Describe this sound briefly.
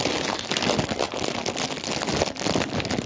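Handling noise.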